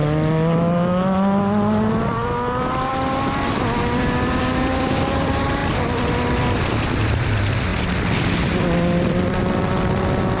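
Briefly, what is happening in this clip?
F3 open-wheel race car engine heard from the cockpit, accelerating with rising pitch and dropping back at each upshift.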